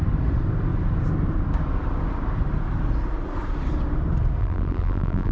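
Steady rumble of a car driving along the road: tyre and engine noise, constant throughout.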